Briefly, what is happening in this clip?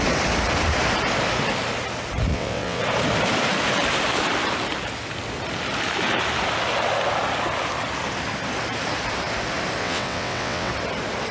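Small waves on a calm sea breaking and washing up a pebbly beach.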